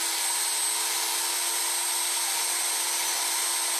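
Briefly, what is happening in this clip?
Bench drill press running steadily with its bit grinding into a duct-taped glass bottle. A constant grinding hiss under a thin, high whine that shifts slightly in pitch a few times.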